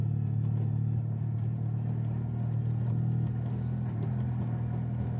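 Engine of the vehicle being driven, running steadily at cruising speed: an even low drone with road noise.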